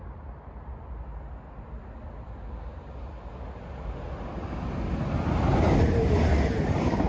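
Class 197 diesel multiple unit approaching and passing close by, its engine and wheel noise building from a low rumble to a peak about five and a half to six and a half seconds in. There is some wind on the microphone.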